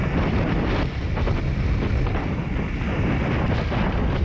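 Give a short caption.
Honda CRF300L's single-cylinder four-stroke engine running as the bike is ridden, with wind noise on the microphone.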